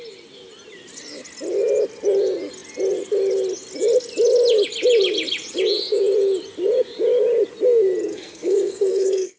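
Birdsong: one bird gives a long series of low, evenly repeated cooing notes, about two a second, starting about one and a half seconds in, while smaller birds chirp higher up, with a brief rapid trill about halfway through.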